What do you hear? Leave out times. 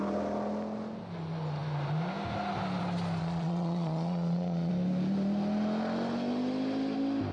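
Audi TT RS rally car's turbocharged five-cylinder engine driven hard, revving up and falling away through gear changes and lifts of the throttle as it passes by several times.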